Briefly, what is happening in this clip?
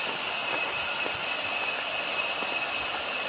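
Steady high-pitched drone of forest insects, an even unbroken buzz with a few faint ticks under it.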